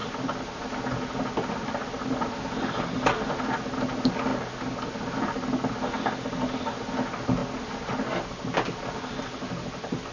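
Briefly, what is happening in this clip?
Edison Standard Phonograph's spring motor being wound by its hand crank: irregular scratchy clicks and ticks of the crank and winding ratchet over a faint steady hum.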